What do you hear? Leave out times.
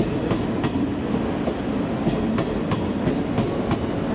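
JR West 381 series electric train rolling past, with a steady rumble and wheels clacking repeatedly over rail joints and points.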